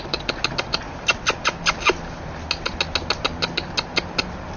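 Indian peafowl beaks pecking nuts off gravel: a fast, irregular run of sharp ticks, about five or six a second, with a brief pause a little past two seconds in.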